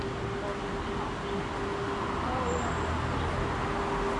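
Road traffic noise: a steady hum over the rumble of passing vehicles, the low rumble growing louder about halfway through.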